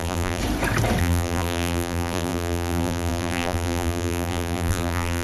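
A pot of tomato broth bubbling at a boil, with mushrooms slid off a wooden board splashing into it a few times.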